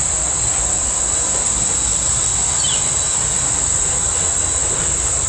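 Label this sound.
steam locomotive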